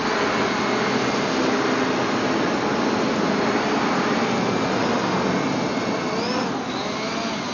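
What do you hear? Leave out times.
Small multirotor drone's electric motors and propellers whining, the pitch wavering up and down as the controls are worked.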